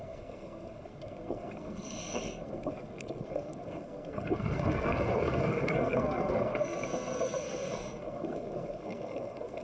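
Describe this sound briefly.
Underwater scuba breathing through a regulator: a short hiss on each inhalation.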